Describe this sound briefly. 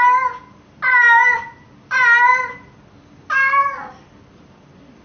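Cat meowing out of loneliness, calling for its absent owners.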